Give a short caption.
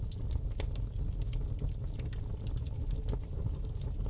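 Split-log bonfire burning, with a steady low rumble and frequent sharp crackles and pops throughout.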